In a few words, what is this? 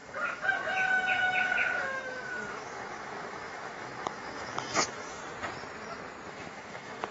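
rooster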